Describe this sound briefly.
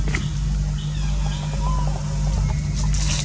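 A steady low mechanical hum, like an engine idling nearby, with scattered light clicks and faint distant voices over it.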